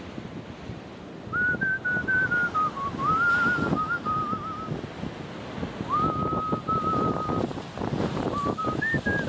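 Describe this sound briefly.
A person whistling a tune in four short phrases of held and gliding notes, over the steady wash of sea waves on breakwater rocks.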